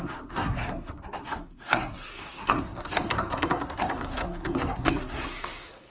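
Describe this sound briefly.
Hands working at a washing machine's drain pump and rubber drain hose: irregular scraping, rubbing and clattering of plastic and metal parts while the blockage is cleared.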